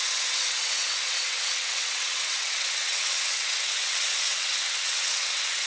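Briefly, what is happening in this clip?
Angle grinder on a mower-blade sharpening jig running steadily with a high whine and hiss.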